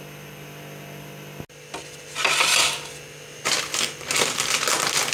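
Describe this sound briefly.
Crinkling and rustling from material being handled, with a few light ticks, over a faint steady hum.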